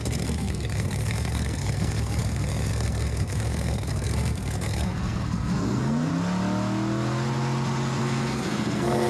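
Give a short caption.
Turbocharged drag car's engine idling with a low rumble.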